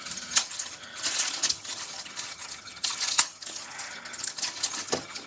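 Clear plastic bag crinkling and crackling irregularly as it is handled and pulled off a small camcorder, with a couple of sharper crackles.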